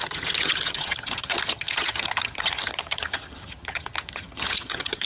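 Plastic zip-top bag of small ink sample vials crinkling as it is turned over in the hand: a rapid run of faint crackles that eases off a little past halfway and picks up again near the end.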